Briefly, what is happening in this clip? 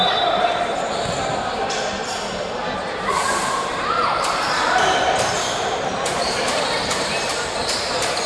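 A basketball being bounced and dribbled on a gym court, with players' and spectators' voices echoing in a large hall.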